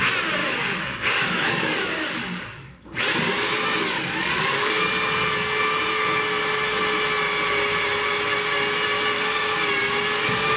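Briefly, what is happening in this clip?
Electric drill with a paddle mixer stirring cement-based tile adhesive in a metal tub.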